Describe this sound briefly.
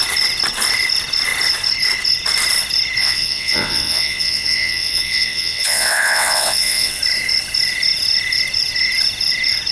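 Night insects, crickets among them, chirping in a steady, pulsing, high-pitched chorus.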